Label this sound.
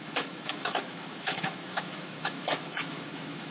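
computer clicks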